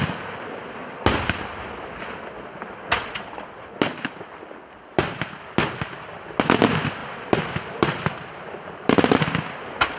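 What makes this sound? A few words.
fireworks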